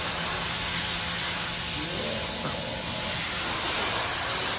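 Kärcher pressure washer blasting a jet of water onto a grimy concrete floor: a steady, loud hiss.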